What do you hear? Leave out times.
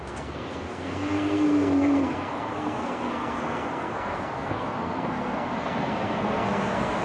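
Road traffic: cars driving past one after another, their tyre and engine noise swelling and fading several times.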